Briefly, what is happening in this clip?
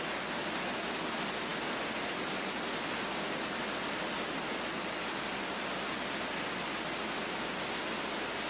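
Steady rain, an even, unbroken hiss with no separate drops, thunder or changes in level.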